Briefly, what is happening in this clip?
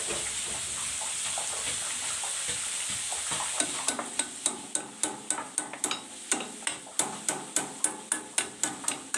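Hammer tapping on the metal grinding head of a soybean grinding mill.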